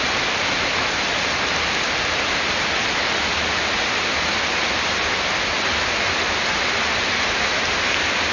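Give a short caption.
Steady rain falling on forest leaves and undergrowth: an even, unbroken hiss with no separate drops standing out.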